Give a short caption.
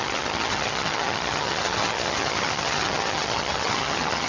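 Steady rush of Jeongbang Waterfall's water pouring down, an even roar with no break. A few brief low thumps stand out.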